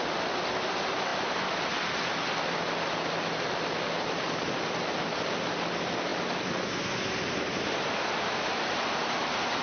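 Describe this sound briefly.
Steady rush of wind over the microphone of a moving motorcycle, with the engine's note faintly underneath, drifting slightly up and down in pitch.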